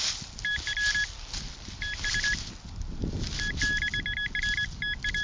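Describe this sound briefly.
Rutus Alter 71 metal detector giving quick runs of short high beeps in five clusters as it is swept over the ground, against the sound of footsteps.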